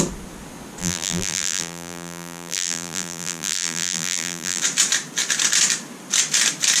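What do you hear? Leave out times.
Thunderclap v3 M magnetic 3x3 speedcube being turned in quick runs of fast, sharp clicking with brief pauses.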